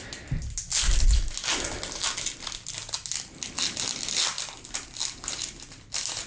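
A foil trading-card booster pack being torn open by hand, its wrapper crinkling and crackling, loudest about half a second in.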